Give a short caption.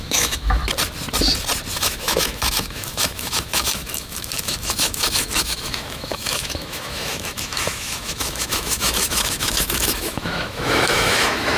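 A knife scraping and cutting at small roasted animals on a stick.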